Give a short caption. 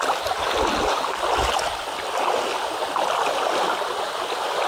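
River water rushing and splashing, with irregular gurgles throughout.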